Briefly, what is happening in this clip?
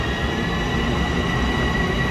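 Long Island Rail Road electric multiple-unit train moving slowly along the platform in an underground station.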